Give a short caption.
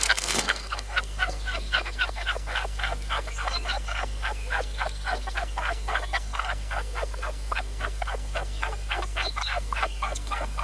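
Red-legged partridges calling, a continuous rapid series of short chattering notes.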